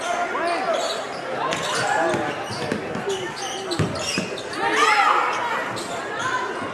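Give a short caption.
Live game sound of a basketball game in a gymnasium: a basketball bouncing on the hardwood floor in repeated knocks, amid crowd voices and shouts that echo in the hall.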